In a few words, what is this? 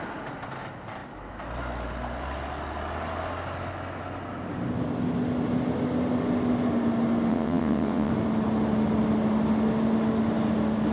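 tractor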